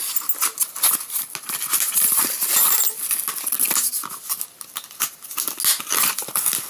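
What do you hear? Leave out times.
Scissors cutting and slitting the packing tape on a cardboard box, with irregular snips, scraping and tearing of tape and cardboard.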